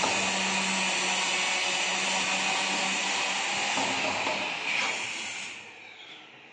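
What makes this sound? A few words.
trowel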